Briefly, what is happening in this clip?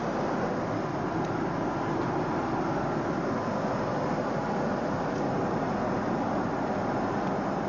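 Steady rush of air and rumble filling a Boeing 777-300ER's cabin, with a few faint clicks from handling things at the seat.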